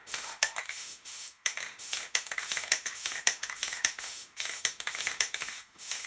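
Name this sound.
spray paint can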